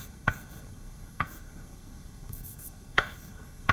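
Chalk writing on a blackboard, faint: a few short, sharp taps of the chalk against the board, about four in all, spread out with quiet between them.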